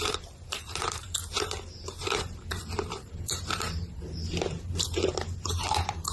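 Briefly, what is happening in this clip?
Close-miked crunching and chewing of a crisp snack chip: a dense run of sharp crackles as it is bitten and chewed, with louder crunches now and then.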